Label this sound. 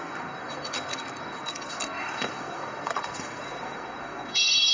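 blower motor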